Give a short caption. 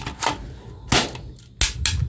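Hand-held plastic toy gun's mechanism snapping sharply as it is worked, about eight hard clicks, mostly in close pairs.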